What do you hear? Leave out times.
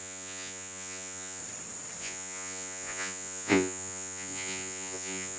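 Steady high chirring of insects throughout.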